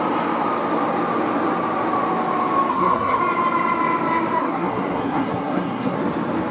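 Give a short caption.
Modernised MTR M-Train (Metro-Cammell metro car) running, heard from the cab: steady rail running noise with an electric traction motor whine that slowly falls in pitch as the train slows.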